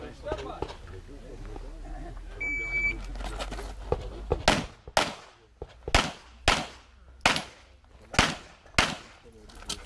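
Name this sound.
pistol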